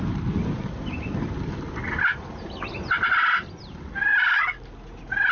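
Wild turkey gobbler gobbling: a short call, then three loud rattling gobbles about a second apart in the second half, after a couple of seconds of low rumbling noise.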